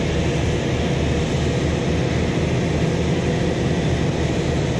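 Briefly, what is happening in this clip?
Steady rumble of a pushback tug moving a Boeing 777-300ER.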